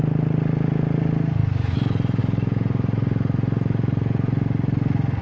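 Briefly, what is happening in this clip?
Royal Enfield single-cylinder motorcycle engine running at road speed, heard from the rider's seat.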